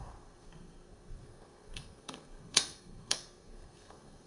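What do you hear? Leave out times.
Tegu magnetic wooden blocks clacking as they are snapped onto one another one by one: about a dozen sharp, irregularly spaced clicks.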